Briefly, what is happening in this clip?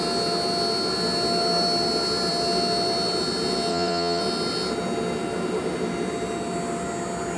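CNC router spindle running with a single-flute end mill, milling the perimeter of a thick aluminium plate: a steady high whine over continuous cutting noise.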